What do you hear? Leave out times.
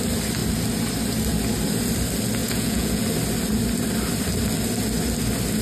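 Chopped onions, garlic, ginger and green chillies sizzling steadily in hot oil in a frying pan, browning with the spice masala.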